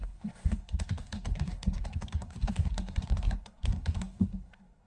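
Rapid typing on a computer keyboard, a dense run of keystrokes that stops shortly before the end.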